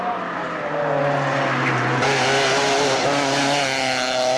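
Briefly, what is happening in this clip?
Rally car engine at high revs, approaching and growing louder as it comes through a bend at speed, with tyre noise as it takes the corner.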